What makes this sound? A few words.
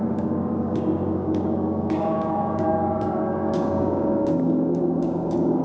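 gong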